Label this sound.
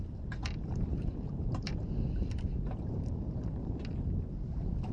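wind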